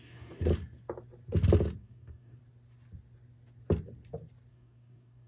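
A handful of short clicks and rustles as hands work a nylon starter rope through a plastic pull-cord handle and knot it. The loudest is a brief scrape about one and a half seconds in, with a sharp click near four seconds.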